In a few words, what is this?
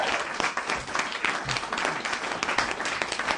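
crowd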